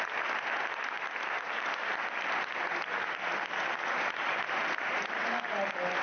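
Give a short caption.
Audience applauding steadily and at length, the dense clapping of a full hall.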